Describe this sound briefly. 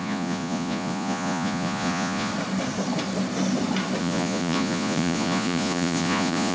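Clover Valley Lumber Co. No. 4 steam locomotive arriving slowly, growing steadily louder as it nears.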